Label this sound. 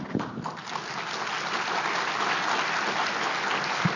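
audience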